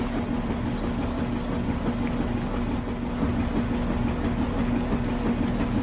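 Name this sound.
toy mixer motor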